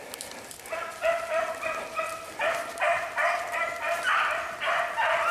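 A pack of hunting hounds baying in chorus while running a hare's scent trail, their voices starting about half a second in and overlapping into a near-continuous, building cry.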